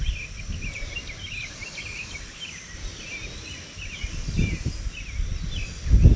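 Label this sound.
birds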